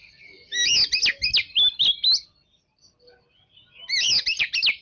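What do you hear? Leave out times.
Oriental magpie-robin (kacer) singing in full voice.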